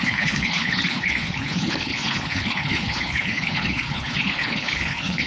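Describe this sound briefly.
Batter-coated pork strips deep-frying in a wok of hot oil, a steady sizzle with dense fine crackling, over the splash of a tap running into a pot on the stove and a low rumble underneath.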